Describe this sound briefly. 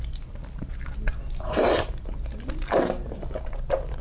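Close-miked wet chewing and mouth smacking of spicy instant noodles, with about four longer, louder slurps of noodles being sucked in.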